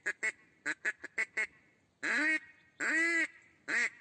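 Mouth-blown duck call sounded in a series of quacks: two quick runs of four short quacks, then two long drawn-out quacks and two short ones near the end.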